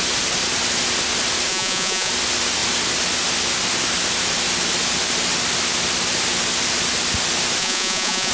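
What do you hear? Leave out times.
Steady, loud hiss of static with a faint electrical hum underneath, unchanging throughout; no crackling or other distinct sound of the burning engine comes through it.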